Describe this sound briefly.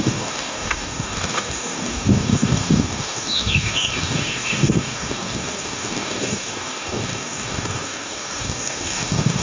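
Wind buffeting the microphone in irregular low gusts.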